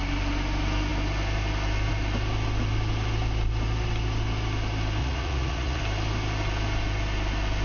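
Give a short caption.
Land Rover Series engine running, heard from inside the cab: a steady drone whose pitch rises and falls slightly as the vehicle drives slowly through snow.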